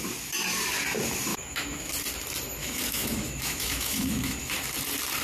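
Kuih siput frying in hot oil in a wok, hissing as a spatula stirs them. About a second in, this gives way to a run of crinkling clicks from a plastic bag being opened and handled over a tub of the fried snacks.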